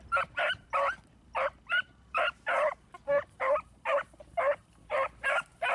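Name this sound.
beagle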